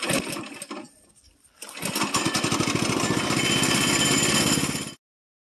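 Small gasoline engine of a Woodland Mills HM122 bandsaw mill, with a brief burst of noise about half a second in, then running steadily and loudly from about one and a half seconds in. The sound cuts off suddenly near the end.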